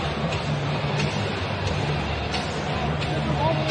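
Hockey arena crowd noise, a steady murmur under the broadcast, with a few faint clicks from sticks and puck on the ice.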